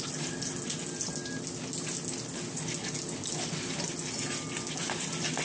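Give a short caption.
A small whisk stirring pancake batter in a plastic mixing bowl, with scattered light clicks and scraping against the bowl. Under it, a steady sizzling hiss from bacon frying.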